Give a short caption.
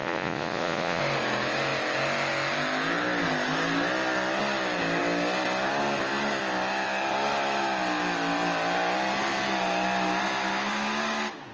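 Supercharged engine of a super modified 2WD pulling truck running flat out under the load of the sled, its pitch wavering up and down.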